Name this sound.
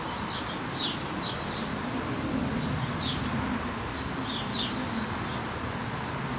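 insect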